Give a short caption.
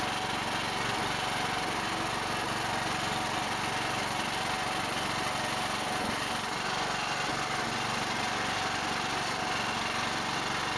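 2005 Bolens (MTD) riding mower's engine running steadily under way as the mower is driven across a lawn, heard from the driver's seat.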